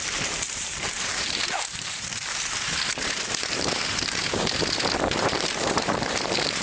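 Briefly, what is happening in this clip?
Cross-country skis hissing and scraping over snow.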